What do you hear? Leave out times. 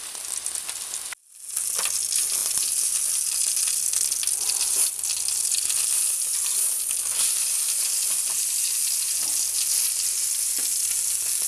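T-bone steaks sizzling on perforated aluminium grill trays: a dense, steady frying hiss.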